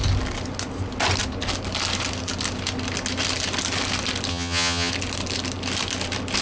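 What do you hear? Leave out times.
Crinkling and rustling of small clear plastic zip-lock bags of metal mounting hardware being handled and opened, with a run of quick crackles.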